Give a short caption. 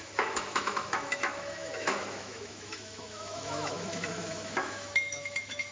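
Cubes of meat sizzling on a flat-top steel griddle while a metal spatula scrapes and clacks against the hot plate in quick runs of strikes.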